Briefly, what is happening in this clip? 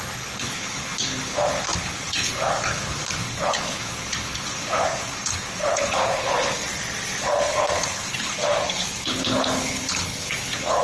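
Sugar-marinated green banana slices deep-frying in oil in a wok: a light sizzle with frequent short pops and crackles.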